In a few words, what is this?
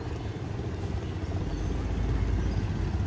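traffic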